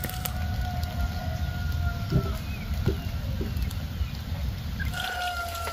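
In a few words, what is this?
rooster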